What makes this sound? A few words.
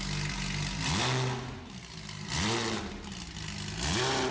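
car exhaust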